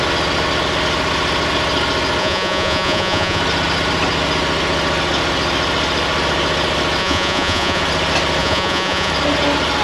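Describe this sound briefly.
John Deere Z-Trak zero-turn mower engine running steadily, with three short sharp clicks spread through it.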